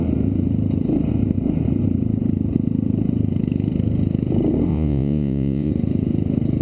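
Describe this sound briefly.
Small off-road engine running steadily at an even speed, heard from the moving vehicle.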